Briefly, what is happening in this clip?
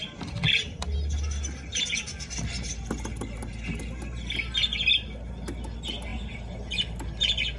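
Budgerigar chirping and chattering in quick clusters of short, high calls.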